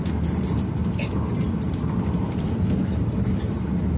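Running noise inside the cabin of an E6-series Akita Shinkansen Komachi train: a steady low rumble, with a few light clicks in the first second or so.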